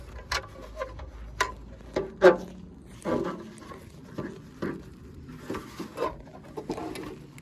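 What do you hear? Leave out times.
Handling noise from unboxing a street lantern: an irregular string of clicks, knocks and rubbing as parts and packaging are moved about.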